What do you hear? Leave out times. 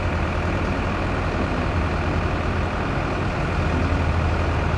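Heavy diesel engine of a large mobile crane running steadily while it hoists a steel bridge leaf.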